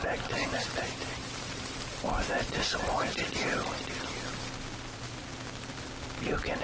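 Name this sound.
whispering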